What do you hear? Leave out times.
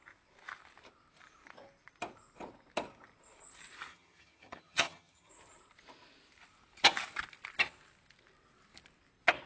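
Irregular sharp metal knocks, about a dozen, as the rear axle of a Honda CB Unicorn is tapped in through the wheel hub and its new bearings.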